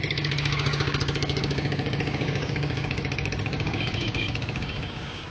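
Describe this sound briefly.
A motor vehicle engine running close by with a fast, even firing beat.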